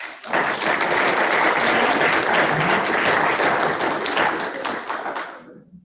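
Audience applauding: the clapping swells within the first second, holds steady and dies away just before the end.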